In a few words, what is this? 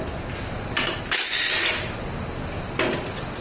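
impact driver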